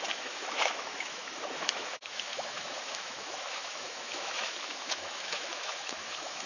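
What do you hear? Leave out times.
Hot spring water bubbling up and flowing through a shallow outdoor rock pool: a steady watery hiss and gurgle with small pops and splashes.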